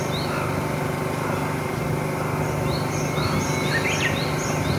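Outdoor pond-side ambience: a steady low hum with a run of short, high chirps repeating about twice a second, plus a few brief warbling calls near the middle.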